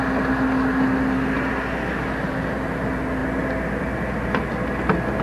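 Boat machinery running steadily: a constant hum and hiss, with a low steady tone that fades away about four seconds in, and a couple of faint knocks near the end.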